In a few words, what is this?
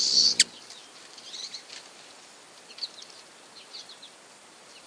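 hummingbird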